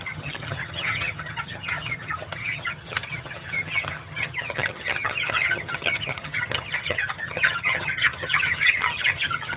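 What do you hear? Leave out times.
Flock of caged broiler chickens clucking: a dense chatter of many short overlapping calls.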